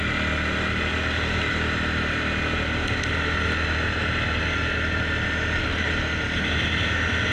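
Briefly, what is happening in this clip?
ATV engine running steadily while riding along a gravel trail.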